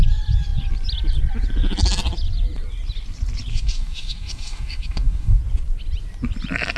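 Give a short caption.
Farmyard animal sounds: lambs bleating, with scattered bird chirps.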